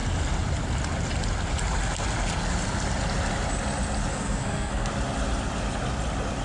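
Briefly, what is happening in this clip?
Toyota RAV4 SUV's engine running at low revs as it reverses slowly, with its wheels and the jet-ski trailer pushing through shallow flood water.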